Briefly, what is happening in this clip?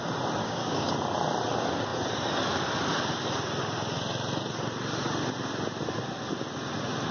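Steady rushing noise of traffic on a flooded road, mixed with wind on the phone's microphone.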